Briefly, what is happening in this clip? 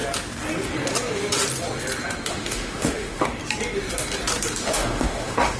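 Trading cards being flipped and slid against one another by hand: irregular light clicks and snaps, over a low murmur of voices.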